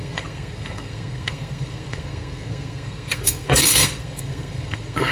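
Kitchen dishes and utensils being handled: a few light clicks, then a short, loud clatter of kitchenware about three and a half seconds in, over a low steady hum.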